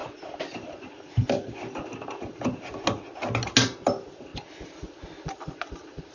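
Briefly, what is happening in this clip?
A tap turned by hand in a bar tap wrench, cutting a thread into a metal deck spindle: faint, irregular clicks and ticks as the tap cuts and the wrench is shifted.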